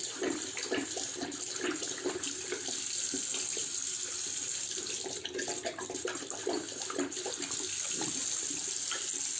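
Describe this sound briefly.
Bidet tap running in a low-pressure thin stream into the bowl.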